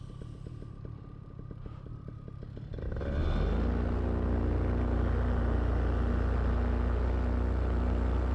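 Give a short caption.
Paramotor engine and propeller.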